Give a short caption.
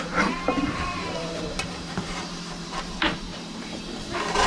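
Long wooden rolling pins knocking sharply against wooden boards as thin flatbread dough is rolled out, three loud clacks among lighter taps.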